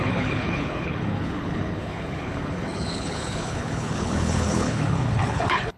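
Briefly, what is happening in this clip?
An engine running with a steady low note and some higher whining tones.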